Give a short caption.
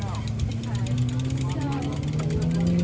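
Outdoor background of scattered distant voices over a steady low rumble.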